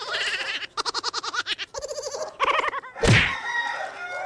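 Chickens calling: a run of loud pitched calls, rapidly pulsed in the middle, with a loud falling cry a little past three seconds in, typical of a rooster crowing and hens clucking.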